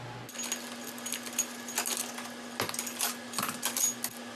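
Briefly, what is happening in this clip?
Metal kitchen tongs clicking against a wire rack and stainless steel bowl as baked chicken wings are lifted off and dropped in: a string of irregular light metallic clicks and clinks, over a faint steady hum.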